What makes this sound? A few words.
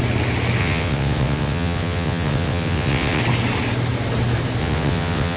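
cat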